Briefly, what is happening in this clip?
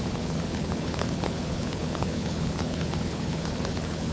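Steady in-flight drone of a 1960 Mooney M20A's four-cylinder Lycoming engine and propeller in cruise: an even low hum under a constant hiss.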